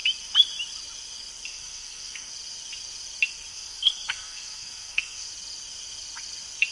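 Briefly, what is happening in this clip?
A chorus of crickets and other insects shrilling steadily.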